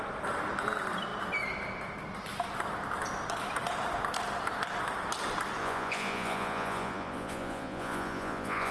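Celluloid-type table tennis ball clicking sharply off rubber bats and the table during a rally, a string of irregular pocks.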